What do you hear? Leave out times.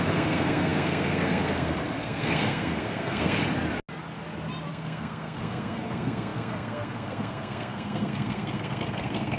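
Classic cars driving slowly past one after another, their engines running at low speed and swelling as each one comes near.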